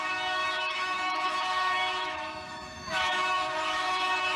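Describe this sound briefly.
GE U11B diesel locomotive sounding its multi-tone air horn in two long blasts.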